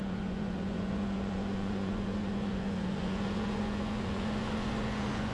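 Small automatic motor scooter's engine running at a steady cruising speed while being ridden, with a steady drone whose pitch edges slightly higher about three seconds in, over a low rumble.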